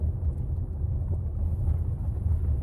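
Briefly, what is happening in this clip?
Car driving along a gravel road: a steady low rumble of engine and tyres mixed with wind buffeting the outside-mounted microphone.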